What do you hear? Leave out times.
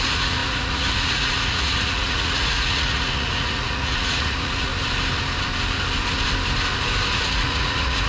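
ATV engine running steadily at cruising speed on a paved road, with wind rushing over the microphone.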